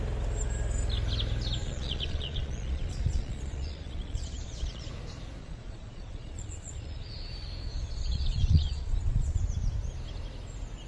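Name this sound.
wind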